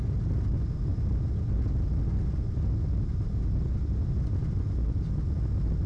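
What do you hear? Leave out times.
Steady cabin roar of a Boeing 777 in flight just after takeoff: engine and airflow noise heard from inside the cabin, deep and even throughout, with a faint steady high whine above it.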